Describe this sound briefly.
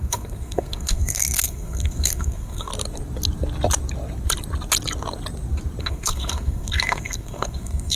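Close-miked eating: a person biting and chewing grilled duck and raw vegetables, with loud crunchy bites coming in clusters several times and softer chewing between them.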